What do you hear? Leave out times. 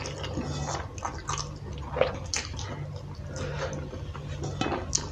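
Close-miked eating by hand: wet chewing and lip smacks on soft khichuri rice and chicken curry, with irregular sharp mouth clicks and squishy sounds of fingers mixing rice on a steel plate.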